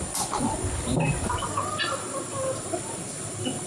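Hens clucking in short calls, with a few sharp clicks of a metal spatula against the clay cooking pot, the loudest about a third of a second in.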